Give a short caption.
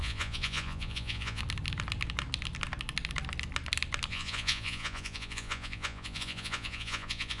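Fast, continuous typing on a Viendi 8L mechanical keyboard fitted with lubed TTC OS switches, a nickel-plated plate and GMK keycaps: a steady stream of keystrokes, broken by a few brief pauses.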